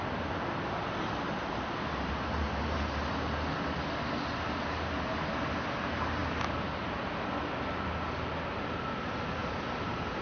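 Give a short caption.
Steady street noise of traffic and heavy truck engines running, with a low rumble throughout.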